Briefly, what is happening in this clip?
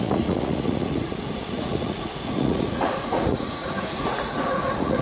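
Articulated low-floor tram passing close on curved track.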